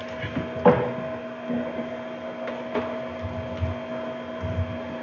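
Steady electrical mains hum with a few scattered keyboard clicks; the loudest click comes about a second in.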